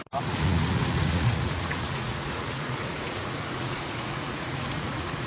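Heavy rain pouring steadily onto a flooded street, after an abrupt cut a fraction of a second in.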